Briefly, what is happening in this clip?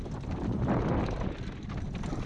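Downhill mountain bike descending a dirt trail at speed: wind buffeting the helmet-mounted microphone in a loud, continuous rumble, with the tyres rolling on dirt and frequent short knocks and rattles as the bike goes over bumps.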